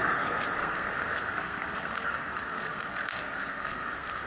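Wildfire burning through roadside brush: a steady hiss that slowly fades, with occasional sharp pops, the loudest about three seconds in.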